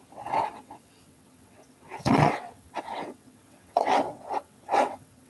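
A dog barking a few times, one bark louder than the rest about two and a half seconds in.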